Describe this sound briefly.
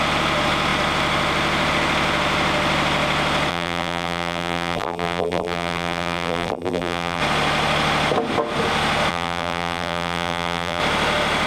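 Wood-Mizer LT40 hydraulic portable sawmill's engine running steadily.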